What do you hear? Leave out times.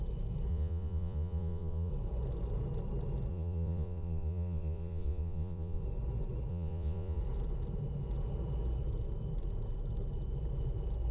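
Steady, loud wind rumble buffeting the microphone of a camera on a bicycle descending fast, mixed with tyre noise on the asphalt. A faint high whine drifts slowly up and down in pitch beneath it.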